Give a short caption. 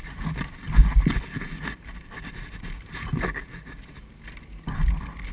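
Bicycle trailer rolling along pavement behind a bicycle: a steady low rumble and wind on the microphone, with irregular bumps and rattles from the trailer.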